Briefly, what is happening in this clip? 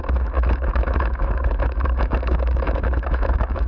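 Continuous rumble and rattle of a wheeled dog-rig rolling over a rough grass-and-dirt track, with a steady low wind rumble on the microphone.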